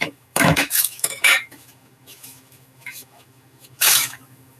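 Dishes and utensils clinking and clattering on a kitchen counter during cleanup: several quick knocks in the first second and a half, then another short clatter about four seconds in.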